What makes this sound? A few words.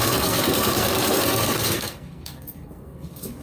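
sewing machine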